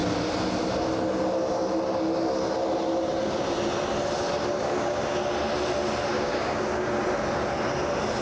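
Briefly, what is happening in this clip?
Gulfstream G150 business jet on final approach, its twin turbofan engines giving a steady drone: several held humming tones under a rushing hiss.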